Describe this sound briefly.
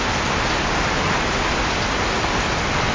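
Steady hiss of even noise with a few faint ticks in it, rain-like in character.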